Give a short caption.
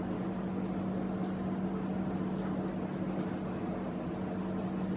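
Colored pencil strokes scratching lightly and repeatedly on drawing paper, over a steady low hum.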